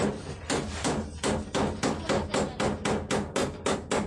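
A nail being driven into a plywood sheet with a hand-held stone used in place of a hammer: sharp, evenly spaced knocks, about three a second.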